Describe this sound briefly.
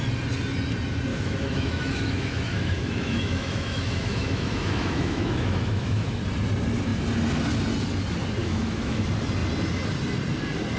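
Steel wheels of an intermodal freight train's double-stack container cars and trailer flatcars rolling past on the rails, a steady low rumble.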